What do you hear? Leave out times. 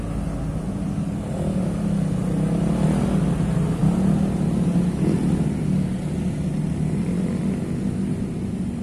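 Road traffic on a hairpin bend: engines of cars, motorcycles and buses running past in a steady drone.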